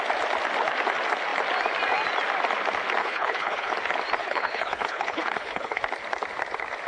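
A large crowd applauding, a dense clatter of many hands that eases off slightly toward the end, with a few voices calling out over it.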